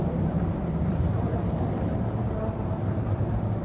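Steady low hum over an even background hiss.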